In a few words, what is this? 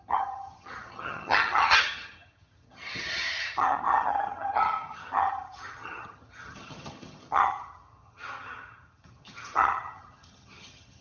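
parrot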